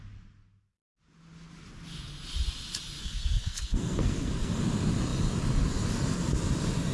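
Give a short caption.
A backpacking gas canister stove being lit.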